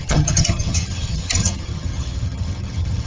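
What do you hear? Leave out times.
Separate keystrokes on a computer keyboard.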